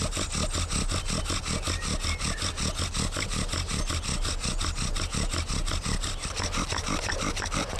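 Bow drill worked at a fast, steady pace: the wooden spindle rubbing and squeaking as it turns in the hearth board, in a rapid, even rhythm of strokes, drilling to build a coal for a friction fire. A few sharper clicks come near the end.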